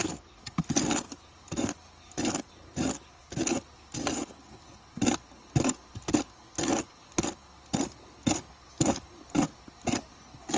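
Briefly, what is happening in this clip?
Rhythmic scraping strokes of a hand tool.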